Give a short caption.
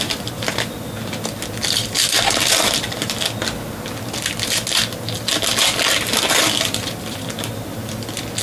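Foil trading-card pack wrappers crinkling and tearing open.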